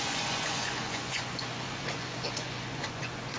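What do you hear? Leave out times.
Close-up eating sounds: scattered small clicks from chewing and chopsticks against a bowl over a low steady hum.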